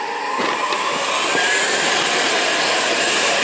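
Several indoor go-karts pulling away and passing close. Their motor noise swells about half a second in and then holds steady, with a faint high whine.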